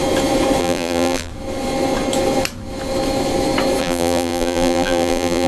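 A few faint, light metallic clicks and taps of blacksmith's hand tools (punch, chisel and hammer) being handled at a vise holding a hot-forged skull, over a steady background hum; there are no heavy hammer blows.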